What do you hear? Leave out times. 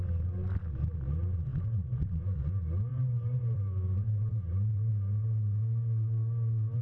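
Two-stroke engine of a stand-up Kawasaki Jet Ski running hard, its pitch rising and falling with the throttle through turns, over rushing water spray.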